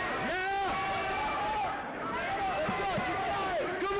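Spectators shouting, several loud voices overlapping over a crowd hubbub.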